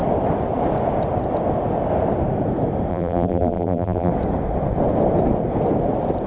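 Steady rumbling noise of a moving train, heard from on board.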